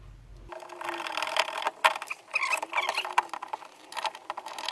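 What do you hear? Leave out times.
Hand screwdriver driving the mounting screws of a 16.5 cm component speaker into its plastic adaptor ring in a car door.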